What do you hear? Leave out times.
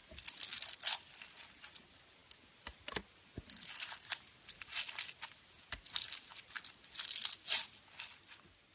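Bead-filled crunchy slime being squeezed and pressed by hand, the beads crackling and popping in irregular bursts, with a few sharper snaps.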